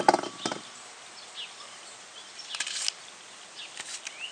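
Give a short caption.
Scattered sharp knocks and crackles from food being worked by hand.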